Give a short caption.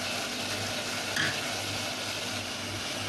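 Water with cardamom and loose black tea leaves boiling in an aluminium saucepan on a gas burner, giving a steady bubbling hiss.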